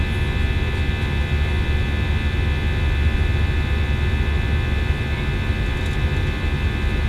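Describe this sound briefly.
Airbus A320 passenger cabin noise in flight after take-off: a steady low rumble of the engines and airflow, with a steady high whine layered over it.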